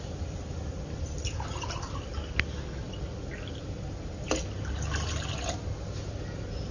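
Water poured from a steel tumbler into whisked yogurt in a pot, in two short pours with soft splashing; a sharp click at the start of the second pour.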